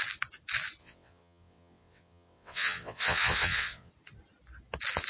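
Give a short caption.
Typing on a smartphone touchscreen keyboard: quick taps and clicks in about five short clusters, with pauses between them.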